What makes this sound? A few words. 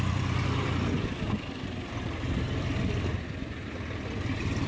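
tractor engine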